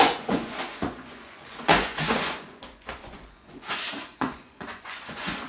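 Handling noises in a clear plastic tub: metal reptile tongs and a snake hook knock and scrape against the plastic while a Gila monster is moved inside it. There are a few sharp knocks, the loudest near the start and about one and a half seconds in, with softer scraping between.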